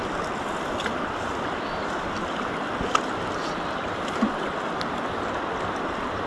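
River water flowing and rippling along a pebble shore: a steady, even rush, with a few faint clicks.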